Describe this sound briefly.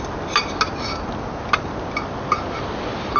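Tent pole sections clicking and clinking together as the pole is assembled and handled. The clicks come irregularly and are sharp, and a few ring briefly.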